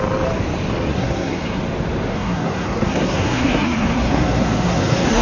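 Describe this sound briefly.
Road traffic passing on a town street, with engine notes of buses, cars and motorbikes rising and falling.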